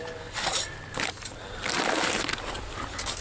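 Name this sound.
footsteps in snow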